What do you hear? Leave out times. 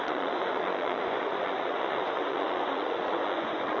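Zeppelin NT airship's piston engines and propellers running, a steady loud drone with no change in pitch.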